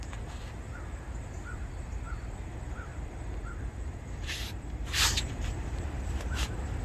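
Outdoor ambience: a steady low rumble with a bird's short chirp repeated about every two-thirds of a second, and a few brief harsh rasps about four and a half to six and a half seconds in.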